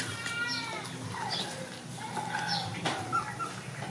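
Young puppies whining and squeaking while nursing from their mother: several short, high, meow-like calls, some falling in pitch.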